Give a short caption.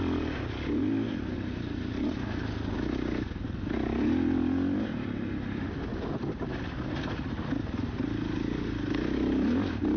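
Dirt bike engine running under load while being ridden on a trail, revving up and down repeatedly as the throttle opens and closes.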